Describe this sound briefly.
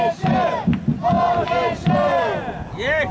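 Football supporters chanting in unison over a steady, rhythmic drum beat.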